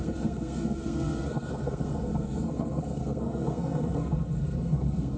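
Motorcycle engine running steadily at road speed, mixed with a rush of wind noise.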